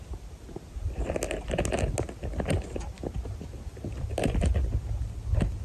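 African elephants' footsteps crunching on dry, stony earth: scattered soft crunches and clicks, loudest a little after four seconds in, over a faint low rumble.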